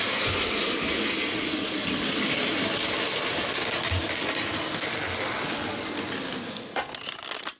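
HO-scale KATO EF81 electric locomotive model running on its track: a steady whir of motor and wheels on the rails, a little louder as it passes close about three seconds in. Near the end comes a quick run of clicks, then the sound cuts off abruptly.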